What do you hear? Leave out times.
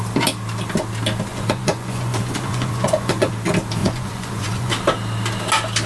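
Kitchen handling noises, rustling and scattered clicks and knocks of things being moved, over a steady low electrical hum.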